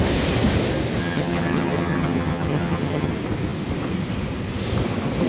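Wind buffeting the microphone over the steady wash of surf on a beach, with a few faint short tones about one and a half seconds in.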